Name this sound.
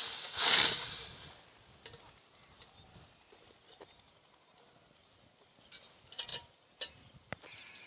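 frying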